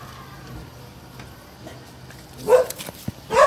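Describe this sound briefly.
An adult dog.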